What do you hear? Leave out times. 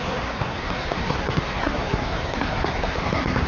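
Rain falling steadily, with many small drop impacts close to the microphone.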